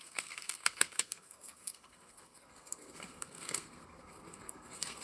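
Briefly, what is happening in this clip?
Guinea pigs chewing and tearing long green leaves: irregular crisp crunching clicks and leaf rustling.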